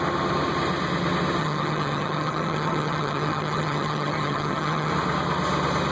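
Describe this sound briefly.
A vehicle engine idling steadily.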